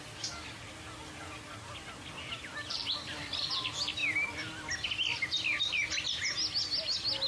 Soundscapes > Nature
sound was recorded in a very quiet place in the middle of a nature reserve